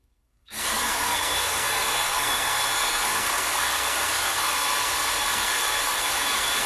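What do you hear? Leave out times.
Handheld power drill running steadily, twisting plastic-bag strands into rope.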